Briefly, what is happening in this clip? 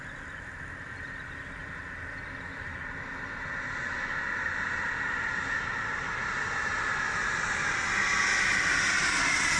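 Airbus A350-900 airliner on landing approach.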